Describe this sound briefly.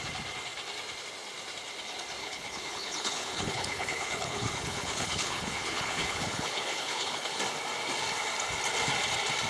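Rail-wheeled golf cart approaching along the track and over a bridge: a steady motor hum and whine growing louder as it nears, with irregular knocks from the wheels on the rails.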